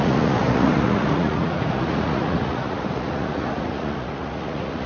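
Steady street traffic noise, with a passing vehicle's engine hum that fades over the first two or three seconds.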